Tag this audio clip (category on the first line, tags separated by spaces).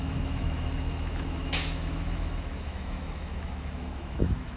Sound effects > Vehicles
brake Bus driving